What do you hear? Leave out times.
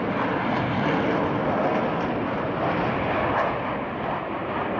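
Several jet aircraft flying overhead in formation.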